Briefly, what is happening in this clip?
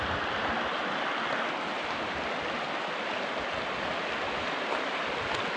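Shallow river rushing over a stony bed.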